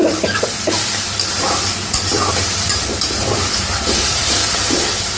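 Spiced chicken masala sizzling and steaming in a karahi, with a little hot water just added, while a spatula stirs and scrapes it. Several sharp clicks of the spatula striking the pan.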